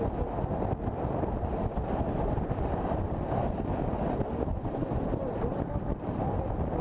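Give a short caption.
Steady wind rush buffeting the microphone of a motorcycle riding at highway speed, mixed with the motorcycle's road and engine noise.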